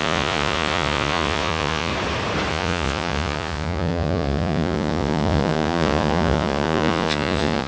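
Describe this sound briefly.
Mountain stream rushing over stones, a loud steady rush of water.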